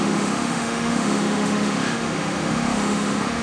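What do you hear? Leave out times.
A steady low mechanical hum.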